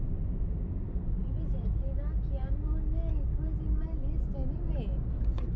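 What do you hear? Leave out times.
Steady low rumble of a car's engine and road noise inside the cabin while driving.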